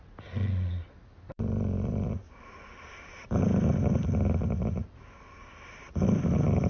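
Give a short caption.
Dog grumbling while being petted: five rough, low growls.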